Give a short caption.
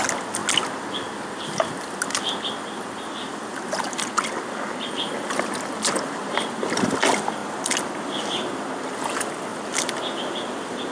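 Rubber wellington boots wading through shallow muddy water: a steady sloshing, broken by irregular sharp splashes and squelches as the feet step and stir the water.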